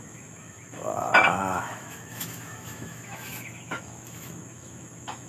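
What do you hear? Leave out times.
Scattered light clinks of metal pots and dishes being handled on a kitchen counter.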